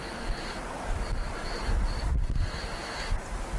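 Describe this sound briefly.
Wind buffeting the microphone in gusts, with irregular crunching steps and knocks from moving through snow and dry grass.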